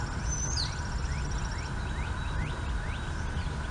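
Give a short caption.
Outdoor background of a steady low rumble with small birds singing.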